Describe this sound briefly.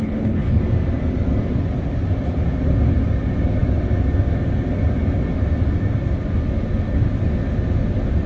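Inside a CAF Urbos 100 light rail tram running along the street.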